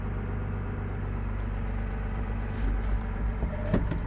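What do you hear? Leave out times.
New Holland TM140 tractor's six-cylinder diesel engine running steadily, heard from inside the cab.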